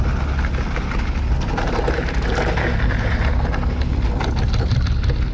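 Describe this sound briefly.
Electric mountain bike riding a dirt trail: tyres crunching over loose ground with many small clicks and rattles, under wind rumble on the microphone.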